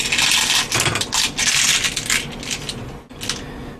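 Small metal fishing sinkers clicking and rattling as they are tipped from a small plastic tub into a 3D-printed plastic compartment. The clatter thins out after about two and a half seconds.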